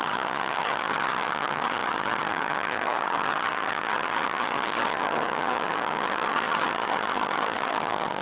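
Steady roar of a Lockheed Martin CC-130J-30 Hercules's four Rolls-Royce AE 2100 turboprops on landing approach, with a faint propeller hum under it and slow swells in level.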